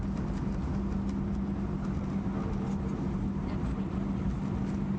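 Cabin noise of an Airbus A319 taxiing after landing: a steady low rumble of the engines and rolling airframe, with a steady hum.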